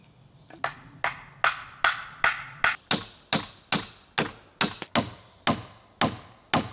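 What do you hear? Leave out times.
A tool striking wood.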